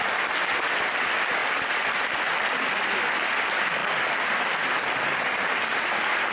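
A large seated audience applauding, a dense, even clapping that holds at a steady level.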